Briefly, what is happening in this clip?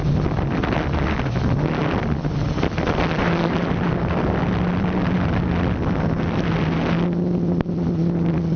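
Blade 350 QX quadcopter's electric motors and propellers buzzing steadily in flight, close up from the camera on board. The pitch wavers slightly as the throttle changes.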